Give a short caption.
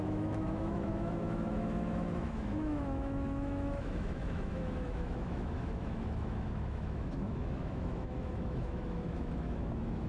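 Mazda Miata's engine under track driving, heard from inside the cabin, its pitch climbing and falling repeatedly as the car accelerates and slows through corners.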